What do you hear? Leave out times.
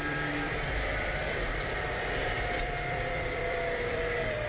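Caterpillar 769C off-highway dump truck's V12 diesel engine running steadily as the truck drives, heard from inside the cab.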